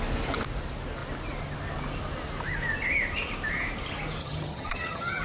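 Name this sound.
birds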